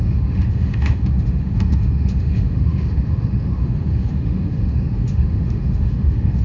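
Steady low rumble inside an Airbus A321 cabin parked at the gate before pushback, the air-conditioning and ventilation noise of the aircraft, with a few faint clicks.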